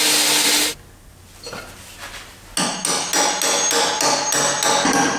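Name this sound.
drill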